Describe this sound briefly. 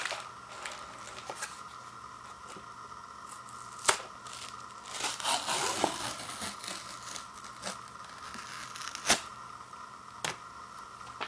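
A microwavable macaroni cup handled and its peel-off lid pulled back: scattered short clicks and crinkling rustles.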